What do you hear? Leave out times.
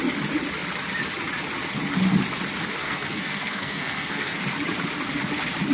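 Water trickling and splashing steadily as a water wheel and small cascade keep a pond circulating.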